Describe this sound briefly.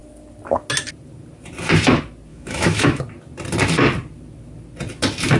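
Ice cubes clinking lightly against a ceramic cup and a metal straw as oat milk is poured over iced coffee and stirred.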